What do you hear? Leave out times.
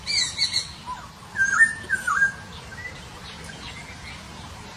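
Laughingthrush (poksay) calling in the wild.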